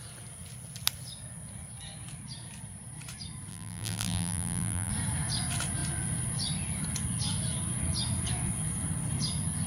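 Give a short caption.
Outdoor ambience.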